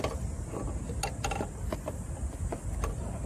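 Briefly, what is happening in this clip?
Scattered sharp clicks and taps of a metal tool against the accessory belt and tensioner bracket in a car engine bay, with the engine off, over a low steady rumble.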